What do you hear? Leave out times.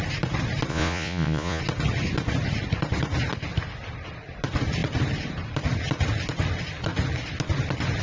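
Daylight fireworks display: aerial shells bursting overhead in rapid, overlapping volleys of sharp bangs.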